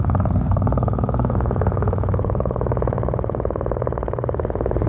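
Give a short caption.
Cessna 172 single-engine piston airplane passing low on final approach to land.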